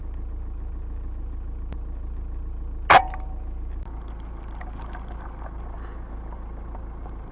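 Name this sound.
air rifle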